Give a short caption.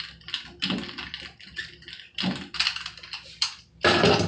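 Screwdriver turning a rusted screw out of a metal faucet handle: a fast, irregular run of small metallic clicks.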